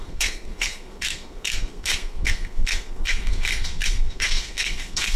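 Hand pepper grinder being twisted back and forth, grinding fresh black peppercorns: an even run of short rasping, ratchet-like strokes, a little over two a second.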